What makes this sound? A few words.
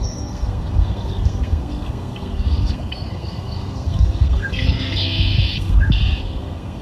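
bird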